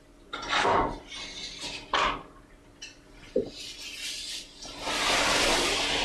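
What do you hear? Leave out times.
A person shifting on a tiled floor.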